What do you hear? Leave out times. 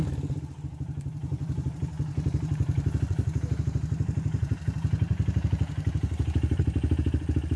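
2003 Honda TRX250EX Sportrax quad's single-cylinder four-stroke engine idling steadily, running well on fresh gas and a new NGK spark plug.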